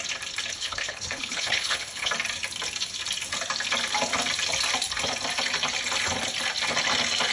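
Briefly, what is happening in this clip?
Puffer fish deep-frying in hot oil: a steady sizzle with dense fine crackling.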